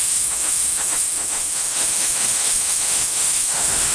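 Pressure-washer jet blasting water against a truck's side panel and mudflap: a steady, loud hiss of spray with water splattering off the bodywork.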